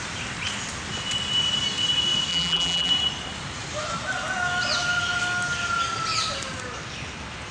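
A rooster crowing once, a single drawn-out call of about two and a half seconds that rises at the start and falls away at the end. It comes about halfway through, after a high, steady whistle-like tone lasting about two seconds, with short high chirps scattered throughout.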